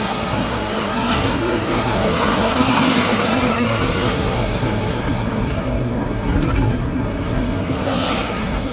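Steady road and engine noise of a moving car, heard from inside the cabin, with a short falling squeal about eight seconds in.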